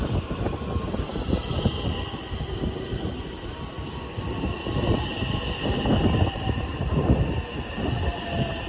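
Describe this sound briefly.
JR West 225 series electric train pulling in alongside a platform: steady wheel rumble with repeated knocks over the rail joints.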